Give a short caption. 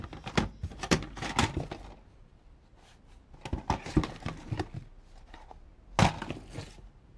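Plastic VHS cassettes and their cases clattering and knocking against each other as they are pulled out and shuffled through in a cardboard box. The clatter comes in bursts of sharp clicks with short pauses between.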